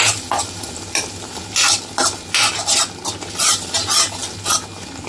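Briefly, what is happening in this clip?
Metal spoon scraping and clinking against a frying pan as a spiced onion-tomato masala is stirred while it fries. Under it is a steady frying sizzle of the masala in oil.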